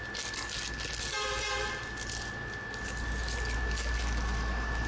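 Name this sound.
horn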